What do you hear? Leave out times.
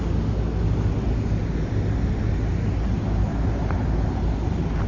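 Steady low hum and rumble of the city's background noise, with a few faint ticks.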